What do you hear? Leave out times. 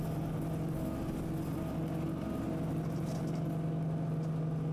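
Mitsubishi Fuso Aero Midi MK bus's 6M61 inline-six diesel running under way, heard inside the cabin.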